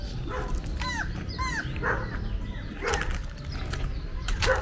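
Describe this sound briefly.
Short, high, arching animal calls repeated in quick clusters of two or three, over scattered crackling steps in dry leaf litter.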